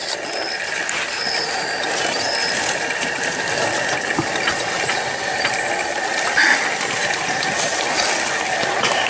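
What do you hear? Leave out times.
A porcupine rattling its quills: a dense, continuous dry clatter of many small clicks, its warning display against a predator close by.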